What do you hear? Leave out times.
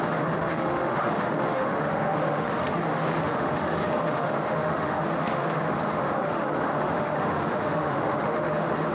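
Cabin noise of a Walt Disney World monorail train running at speed.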